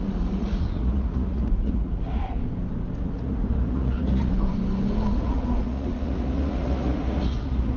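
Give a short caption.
Nissan Skyline R34 GT-T's turbocharged straight-six heard from inside the cabin under hard track driving. The engine note climbs in pitch several times, each climb ending in a sudden drop as at a gear change, over heavy road and wind rumble.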